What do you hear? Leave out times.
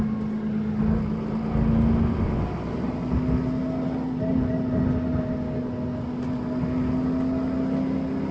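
Dennis Trident 2 double-deck bus under way, heard from inside the passenger saloon: its diesel engine and ZF automatic gearbox give a steady droning note with road noise underneath.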